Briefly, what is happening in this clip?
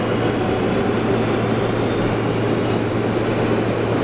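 New York City subway train running, heard from aboard: a continuous rumble of wheels on track under a steady low hum.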